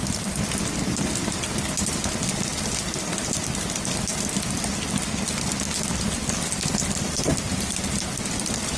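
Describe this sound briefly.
Wood campfire crackling: irregular sharp snaps and pops from the burning sticks over a faint steady background.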